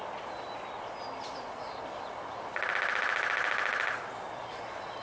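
Downy woodpecker drumming on a tree trunk: one rapid, even roll of knocks lasting about a second and a half, starting about two and a half seconds in.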